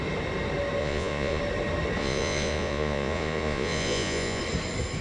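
A pair of Class 37 diesel locomotives running slowly past, engines going, with high-pitched wheel squeal rising out of the rumble about two seconds in and again for the last second and a half.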